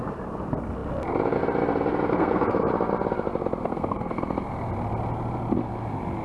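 Motocross dirt bike's engine running, its rapid firing loudest for about three seconds from a second in, then easing off, over a vehicle's engine idling.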